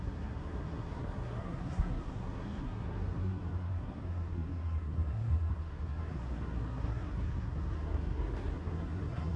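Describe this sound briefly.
Steady rumble of street traffic with an even outdoor hiss.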